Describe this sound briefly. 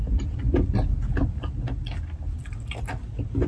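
Close-up mouth sounds of someone eating buttery lobster: chewing, lip-smacking and finger-licking, heard as a string of small, irregular wet clicks and smacks.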